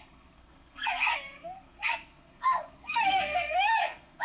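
Puppy whining and yelping: a string of short high cries that fall in pitch, with a longer wavering whine about two and a half seconds in.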